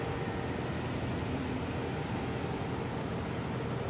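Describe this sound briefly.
A JLG telehandler's diesel engine runs under load while the boom is worked and the machine moves. The engine revs up and settles back several times.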